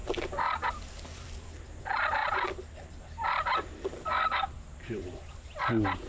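Osceola wild turkey gobblers gobbling: about six rapid, rattling gobbles in a row, each under a second long.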